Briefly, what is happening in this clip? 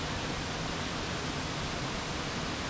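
Steady rushing of the Rajdari waterfall, a wide cascade pouring over stepped rock ledges.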